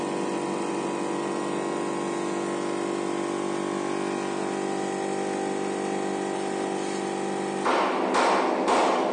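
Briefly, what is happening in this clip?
Paving-block vibrating table running: its vibrator motor hums steadily, with the steel table top buzzing under two filled block moulds.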